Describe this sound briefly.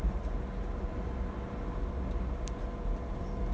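Cabin noise inside a Scania K360 coach under way: a steady low drone from its rear-mounted five-cylinder diesel and the road.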